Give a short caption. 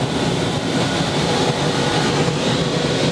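California CK45 automatic car wash heard from inside the car: rotating polyethylene brushes scrubbing over the bodywork and water running over the glass, over a steady machine hum.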